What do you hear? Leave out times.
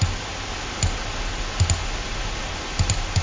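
Computer mouse buttons clicking.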